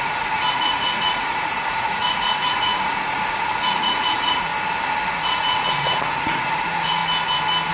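DJI Inspire 1 drone giving its unusual beeping while updating its firmware: faint quick groups of four short high beeps, repeating about every second and a half, over a faint steady tone. The beeps signal that the firmware update is in progress.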